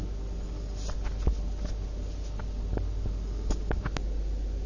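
Light scattered clicks and taps as slices of sucuk are put into a frying pan on a gas stove, with one sharper click just before four seconds in, over a low steady hum.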